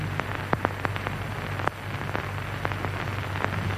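Noise of a historic 1932 radio broadcast recording: a steady low hum and hiss with irregular clicks and crackles.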